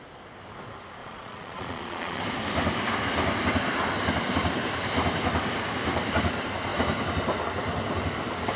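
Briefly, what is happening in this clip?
JR West 683 series limited-express electric train passing at speed, its wheels rumbling and clattering on the rails.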